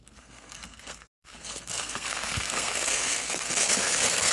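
Tissue paper crinkling and rustling as it is pulled out of a fabric cosmetic bag. It is faint at first and grows louder and busier from about one and a half seconds in.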